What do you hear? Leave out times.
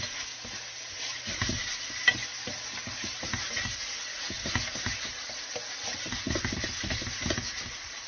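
Beef strips sizzling in a frying pan as a wooden spatula stirs and scrapes them, with short knocks of the spatula against the pan.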